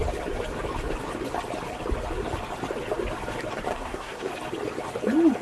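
Wet squelching and small clicks of a freshwater mussel's soft flesh being cut with a knife and pulled apart by hand, over a steady trickle of water.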